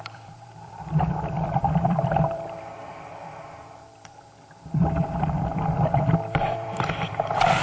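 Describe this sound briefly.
Muffled water sloshing and churning heard through a submerged camera, coming in three surges with sharp clicks, over a faint steady hum.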